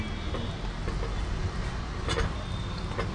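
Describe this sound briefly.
Road traffic running steadily, with vehicle horns honking.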